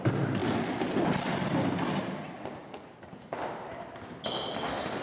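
A scuffle: several sudden thuds amid noisy shuffling, with short high squeaks, as people run and dodge between cafeteria tables and chairs.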